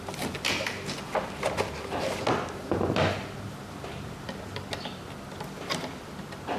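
Irregular clicks and knocks of gloved hands and a screwdriver working on plastic parts in a car's engine bay. The loudest knock comes about three seconds in.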